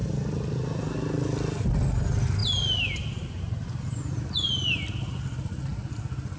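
A low, steady engine rumble, with a thump about two seconds in. Two high calls each slide down in pitch, the second about two seconds after the first.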